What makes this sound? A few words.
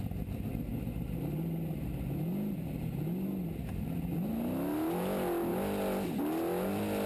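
race car engine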